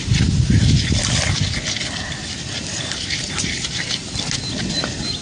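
Stone pestle pounding and grinding a wet mash in a stone mortar: irregular dull knocks and scraping clicks, busiest in the first second or so, with one sharp knock of stone on stone near the end. A faint, thin, steady high tone runs under the second half.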